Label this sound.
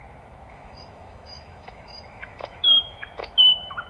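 nightingale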